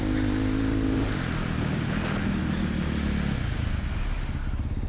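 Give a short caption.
Off-road motorcycle engine revving hard while being ridden, its pitch rising and falling again and again as the throttle is opened and closed.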